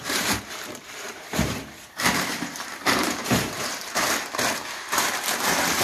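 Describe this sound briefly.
Plastic courier bag and paper wrapping crinkling and rustling as a package is pulled out and handled, in irregular bursts.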